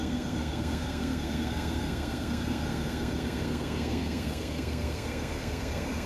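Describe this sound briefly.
Ruud air-conditioner condenser running normally, its compressor and condenser fan giving a steady hum.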